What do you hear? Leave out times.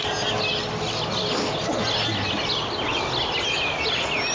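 A busy chorus of many small birds chirping and twittering together.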